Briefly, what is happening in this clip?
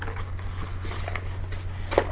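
Hands opening a mailed package: crinkling and tearing of the packaging, with scattered small clicks, over a steady low hum.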